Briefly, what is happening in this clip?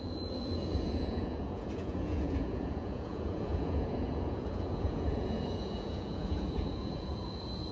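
A catenary-free low-floor tram passing close by.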